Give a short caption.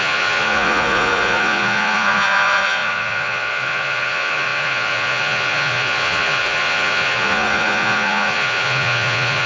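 Precision Matthews PM-727M CNC mill cutting metal angle with an end mill under coolant spray: a steady spindle and cutting noise with a constant high whine, while the stepper-driven axes hum at low pitches that step up and down as the feed changes.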